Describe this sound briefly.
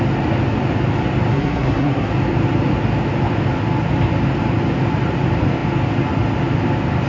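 Steady rail-station background noise while a train approaches in the distance.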